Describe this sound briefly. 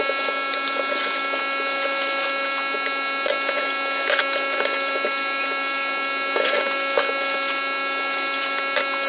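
Cardboard packaging being handled: scattered light clicks and taps as the box is opened and the test leads and pouch are taken out.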